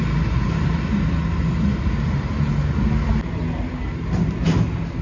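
Low, steady rumble of motor traffic, with two sharp clinks a little over four seconds in.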